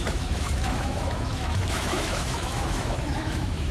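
A tiger entering a pool: a thump a little under two seconds in, then a short splash of water.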